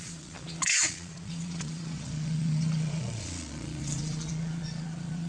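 A motor engine running steadily, growing louder towards the middle and easing off again, with two short, sharp, high-pitched sounds, one about a second in and one near the end.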